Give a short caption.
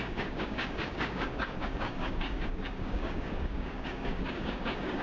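Two steam locomotives, NSW 30 class 3016 and 36 class 3642, double-heading a train up the grade, heard from the carriages behind as a fast, steady run of exhaust beats over the rumble and clatter of the carriage wheels on the rails.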